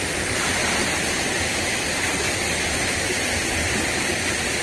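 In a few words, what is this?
stream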